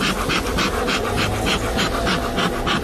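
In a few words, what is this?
bee smoker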